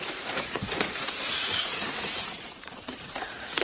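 Brown kraft-paper plant wrapping crinkling and rustling as it is handled, with scattered light clicks and a louder crinkle about one and a half seconds in.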